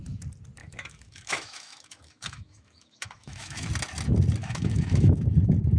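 Low wind rumble on the microphone that swells in the second half, with a few sharp clicks and crackles from handling before it.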